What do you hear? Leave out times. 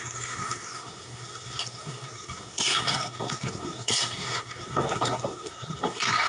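Chicken adobo simmering in a metal wok, with a metal spoon scraping and clinking against the pan several times as it is stirred.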